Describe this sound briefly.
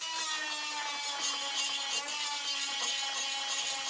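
Handheld rotary tool spinning up and running at high speed as a high whine, grinding old hardened glue off a wooden drawer. Several times the bit is pressed to the work, and the whine drops in pitch and gets louder before easing off again.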